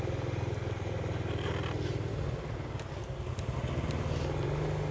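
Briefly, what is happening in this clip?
Engine of the vehicle being ridden, running steadily at low road speed as a continuous low hum.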